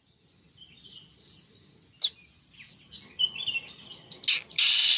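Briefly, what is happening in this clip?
Female oriental magpie-robin calling: quick runs of chirps and short whistled notes in bursts.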